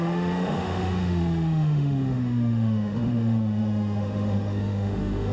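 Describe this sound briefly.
Onboard sound of a Benetton B198 Formula One car's engine at high revs. The pitch falls under braking and climbs again under acceleration several times.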